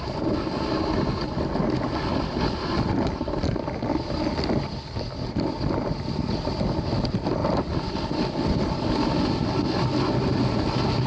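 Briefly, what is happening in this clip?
Dog sled gliding over a snow trail: a steady hiss and scrape from the runners, with many small irregular crunches and wind on the microphone.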